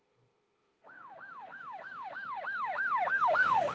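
Emergency-vehicle siren in a fast yelp, each cycle a quick rise and a slide back down, about three a second. It starts about a second in and grows steadily louder over a low steady hum.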